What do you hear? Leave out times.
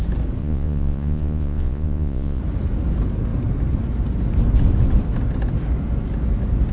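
Car heard from inside the cabin while driving over a rough dirt track: a steady low rumble of engine and tyres with a few faint knocks.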